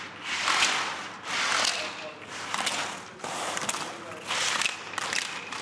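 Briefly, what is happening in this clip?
Slalom skis carving through the turns on snow.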